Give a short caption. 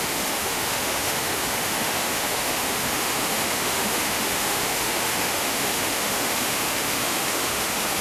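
Heavy rain falling steadily on pond water and concrete, a dense even hiss. A single brief low thump comes late on.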